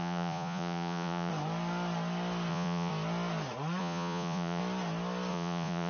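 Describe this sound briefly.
Gas chainsaw running at high revs and cutting into western red cedar, its pitch dipping briefly several times as the chain bites into the wood.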